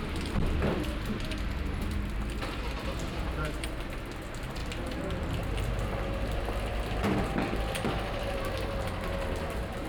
Schwäbisch Gmünd, Deutschland - Street in front of a shopping center
The street in front of the shopping center "City Center" an a rainy afternoon.